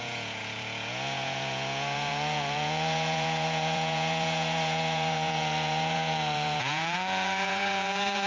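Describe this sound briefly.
Chainsaw running in a Granberg Alaskan mill, ripping lengthwise through a log.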